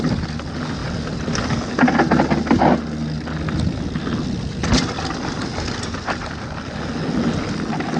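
Mountain bike being ridden downhill on a rough trail: tyres rolling over dirt with the bike rattling, and several louder knocks and clatters as it hits bumps.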